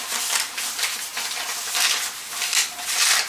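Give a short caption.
Comic books and cardboard being handled.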